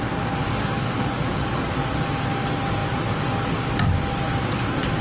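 Steady fan-like background noise with a faint steady tone, and a single knock about three and a half seconds in as cables are handled at a plastic switch box.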